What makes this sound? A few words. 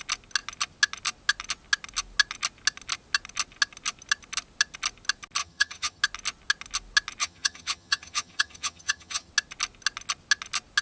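clock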